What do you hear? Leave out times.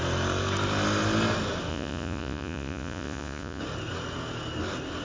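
Motorcycle engine heard from the rider's seat, rising and falling in pitch as it accelerates and eases off.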